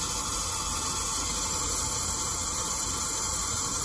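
Steady hiss of water flowing through the test rig at about 1.1 gallons per minute and running out into a sink.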